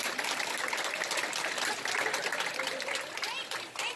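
Scattered audience clapping, a quick irregular patter of hand claps, over murmuring voices.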